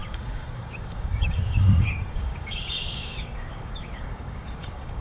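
Small birds chirping in short high notes, with one longer, brighter call about three seconds in, over an uneven low rumble.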